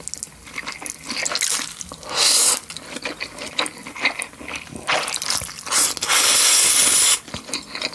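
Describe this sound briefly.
A person slurping instant ramen noodles close to the microphone, in a series of loud slurps.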